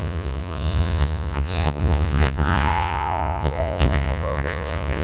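Volleyball being played: a series of sharp slaps as hands and forearms strike the ball during a rally, the loudest a little under two and a half seconds in, over a steady low rumble from the moving camera.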